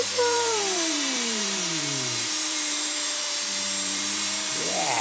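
Washing machine universal motor running with a steady high hiss. Its pitch falls over the first couple of seconds as it slows, then rises again near the end as it speeds up, and the sound cuts off suddenly.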